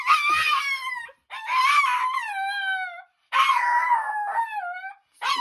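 Small dog howling in four long calls, each sliding down in pitch at its end, with short breaks between them.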